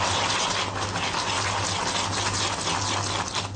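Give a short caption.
Hot caramel in a steel saucepan seething and sizzling as a creamy dessert is stirred into it with a wooden spoon.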